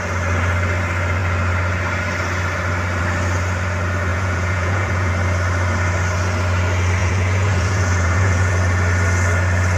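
Train engine idling steadily below: an even, unchanging low hum with a constant rushing noise over it.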